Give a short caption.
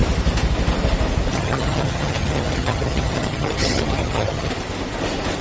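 Electric hair clippers buzzing steadily as they cut along the side of a head.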